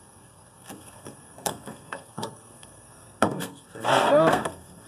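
Several knocks and taps of the rabbit carcass being handled on a plastic tailgate, with a sharp slap about three and a half seconds in. Just after it comes a short wavering voice-like sound.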